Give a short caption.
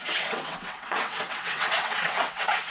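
Scissors snipping through black card in irregular short cuts along a curved line, with the card sheet rustling and shifting as it is turned.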